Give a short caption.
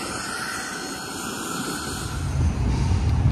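Steady rushing hiss of jet aircraft noise on the ramp.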